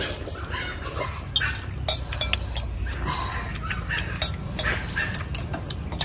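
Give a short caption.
Metal spoons and chopsticks clinking and scraping against porcelain soup bowls as people eat crab noodle soup, in short, irregular clicks over a steady low rumble.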